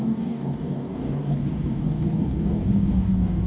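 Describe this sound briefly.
Water trickling and pouring steadily.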